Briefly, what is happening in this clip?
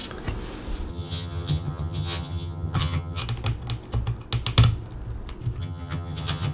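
Scattered small clicks and taps of a screwdriver and tiny screws as the screws holding a Lenovo U310 laptop's battery are taken out and set down on a tabletop.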